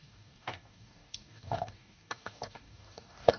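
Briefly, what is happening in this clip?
Irregular sharp pops and crackles from a wood cooking fire and hot oil heating in an iron wok.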